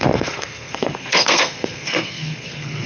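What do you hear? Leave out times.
Metal hand tools clinking and knocking against each other.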